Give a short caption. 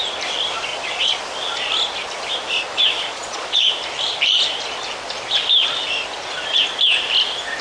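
Birds chirping: short, repeated chirps over a steady background hiss.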